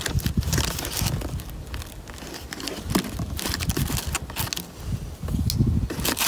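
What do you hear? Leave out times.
Packing tape being slit and torn off a small cardboard box, with cardboard flaps rustling and scraping in short, intermittent bouts and a few sharp clicks.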